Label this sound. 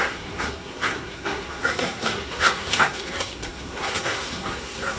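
dog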